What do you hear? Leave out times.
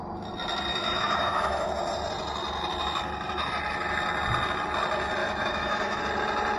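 Einhell TC-SB 200/1 benchtop bandsaw running with a steady motor hum.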